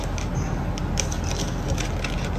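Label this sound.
spray bottle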